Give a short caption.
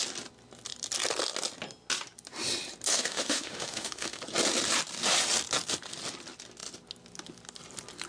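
Clear plastic parts bag crinkling in irregular bursts as it is handled and opened.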